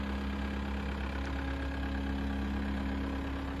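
Caterpillar 236D skid steer loader's diesel engine idling steadily while the machine stands still, an even low drone with a steady throb.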